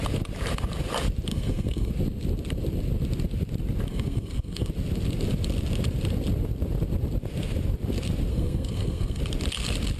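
Hurricane-force wind buffeting a camera microphone as a loud, continuous low rumble, with scattered sharp taps.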